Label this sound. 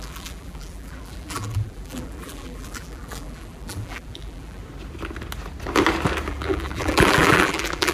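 plastic bag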